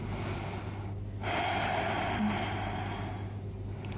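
A woman taking a slow deep breath: a faint inhale, then a long audible exhale starting about one and a half seconds in and slowly fading away.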